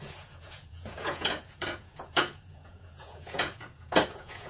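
A sheet of test paper being fetched and handled: a run of short paper rustles and light knocks, the sharpest about four seconds in.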